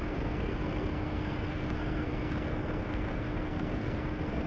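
Royal Enfield Shotgun 650's parallel-twin engine held at steady high revs near top speed, with a constant engine tone under heavy wind rush on the rider's camera microphone.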